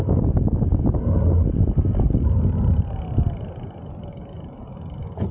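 Low wind rumble on the microphone from riding an electric bike, dropping away about three seconds in.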